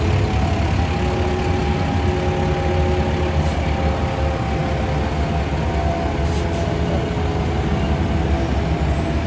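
Diesel engines of Cal Fire wildland fire engines running as the trucks roll past close by: a loud, steady low rumble with a faint steady whine above it.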